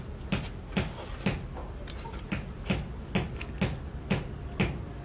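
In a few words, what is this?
porcupine chewing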